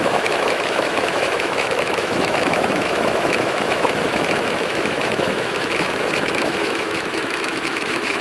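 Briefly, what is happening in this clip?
Wind rushing over the microphone and tyre noise from a mountain bike descending fast on asphalt.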